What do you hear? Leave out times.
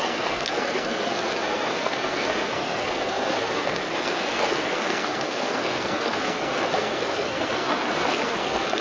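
Mountain stream rushing steadily over rocks.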